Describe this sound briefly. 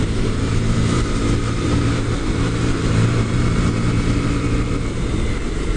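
Sinnis Akuma 125cc motorcycle engine running steadily at road speed, heard from on the bike with a low rush of wind.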